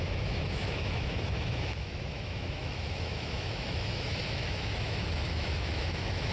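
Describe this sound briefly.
Seaside ambience: a steady noise of surf, with wind rumbling on the microphone.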